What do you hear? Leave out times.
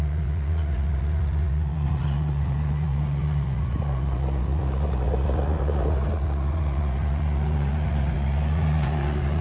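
Bobcat S175 skid-steer loader's diesel engine running steadily at working speed while it carries and stacks round straw bales.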